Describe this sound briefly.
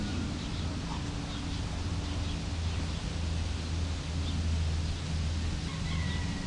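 Outdoor background.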